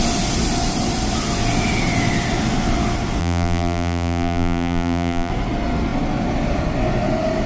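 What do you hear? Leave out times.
Meitetsu 3100 series and 9100 series electric train sets pulling out of a station. A steady electrical tone sounds while the train stands.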